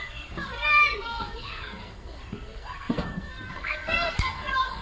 hosingen, kindergarden, playground
At a playground of the local kindergarden. A larger group of kids either playing ball or climbing on a wooden construction.
Recorded in the morning time on a warm, windy summer day.
Hosingen, Kindergarten, Spielplatz
Auf einem Spielplatz im lokalen Kindergarten. Eine größere Gruppe von Kindern spielt Ball oder klettert auf eine Holzkonstruktion. Aufgenommen am Morgen an einem warmen windigen Sommertag.
Hosingen, école maternelle, cour
Dans la cour de l’école maternelle du village. Un important groupe d’enfants jouent à la balle ou escaladent une construction en bois. Enregistré le matin un jour d’été chaud et venteux.
Project - Klangraum Our - topographic field recordings, sound objects and social ambiences